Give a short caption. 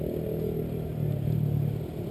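Riding noise picked up by a handlebar-mounted camera on a mountain bike rolling along asphalt.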